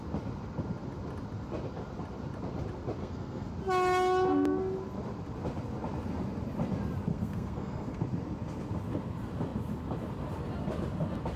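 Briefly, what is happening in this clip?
Passenger train running at speed, heard from an open coach door: a steady rumble of wheels on rail and the rush of air.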